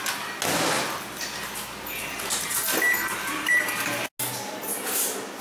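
Microwave oven door shut with a clunk about half a second in, followed by two short high beeps from the microwave about half a second apart.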